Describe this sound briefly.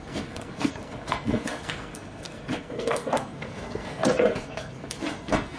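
Glitter slime being kneaded and pressed flat by hand on a table.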